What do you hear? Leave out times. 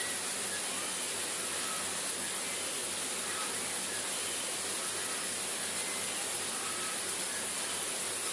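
Seed-cleaning machinery in a seed processing plant running: a steady, even rushing noise with a low hum underneath.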